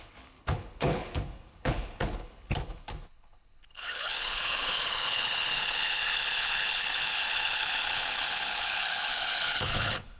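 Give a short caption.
Sharp knocks and thumps as a plastic Nissan 240SX door panel is pressed and tapped into place against the door.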